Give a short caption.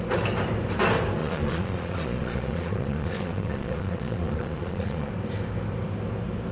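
Steady rumble and hum of railway equipment beside a standing freight train.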